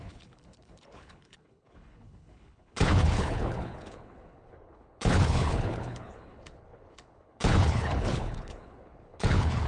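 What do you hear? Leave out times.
Fireworks exploding.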